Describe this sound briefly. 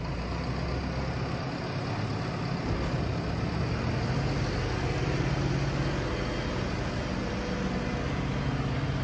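Large farm tractor diesel engines running under load as silage is compacted on the clamp and a tipping trailer unloads grass, the engine note rising and falling.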